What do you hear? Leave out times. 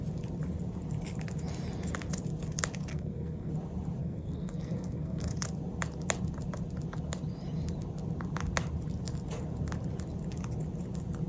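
Syrian hamster nibbling a piece of popcorn: faint, irregular little crunches and clicks of its teeth on the popped kernel, over a steady low hum.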